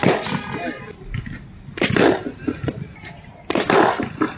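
Cricket ball deliveries in a net: sharp knocks of the ball bouncing on the concrete pitch and being struck by the bat, about five in all, coming in pairs a fraction of a second apart.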